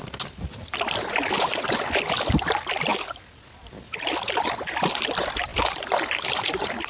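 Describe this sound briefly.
Kayak paddling on calm lake water.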